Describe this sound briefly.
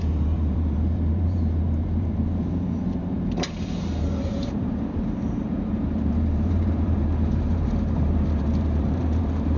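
Car driving, heard from inside the cabin.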